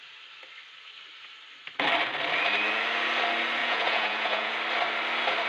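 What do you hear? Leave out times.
A knock as the blender jar is set on its base.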